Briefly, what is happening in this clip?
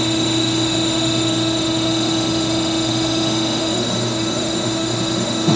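3C CR138RIMW CNC angle roll machine running, its drive making a steady whine as the three rolls feed and bend 1-inch steel round tube into an arch.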